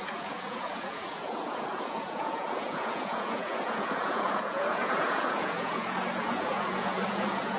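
Steady rushing wash of surf on a beach, with a low steady hum coming in near the end.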